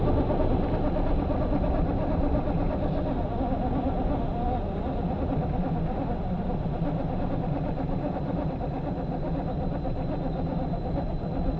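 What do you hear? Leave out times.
RC4WD Gelande II Land Cruiser BJ40 scale crawler's electric motor and gears whining as it crawls slowly over a sand mound.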